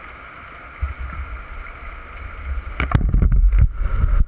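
Heavy rain hissing steadily while strong wind gusts buffet the microphone; about three seconds in the buffeting grows loud, with several sharp knocks.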